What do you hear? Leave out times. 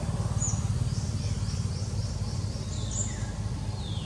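Outdoor ambience: a steady low rumble under scattered short, high-pitched animal chirps and squeaks, several of them falling in pitch.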